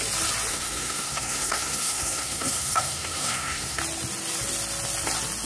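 Green beans, peas and green chilies sizzling in hot oil in a nonstick kadhai as a wooden spatula stirs them. Three sharp clicks of the spatula against the pan.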